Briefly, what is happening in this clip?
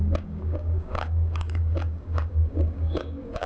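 Close-miked chewing of uncooked basmati rice grains.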